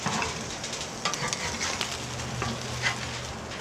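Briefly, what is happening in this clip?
Sockeye salmon fillets sizzling on a hot flattop griddle, with aluminium foil crinkling and a metal spatula scraping on the griddle as the fish is lifted onto the foil. The sizzle and crinkle come in irregular bursts, with a few sharp clicks.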